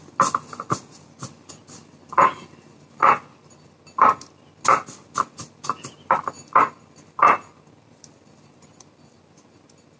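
Hands coating a ball of ube halaya dough in sesame seeds inside a ceramic bowl: fingers and the dough ball knock and click against the bowl in about a dozen sharp, irregular taps.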